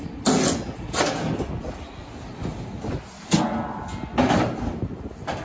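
Sheet-metal display cabinet and its panel being handled: about five sharp knocks and scrapes of metal at uneven intervals, one with a short metallic ring.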